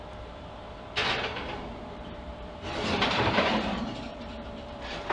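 A casserole dish being put into an electric range's oven: a sudden clunk about half a second in, a longer scraping rattle of the dish against the metal oven rack around two and a half seconds in, and a short click near the end.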